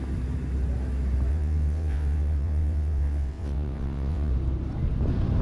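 Low, steady rumble of chairlift station machinery. About three and a half seconds in it gives way to a rougher, uneven rumble.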